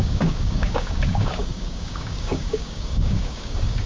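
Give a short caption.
Wind buffeting the microphone in gusts, a rumble that rises and falls, with scattered small clicks and knocks.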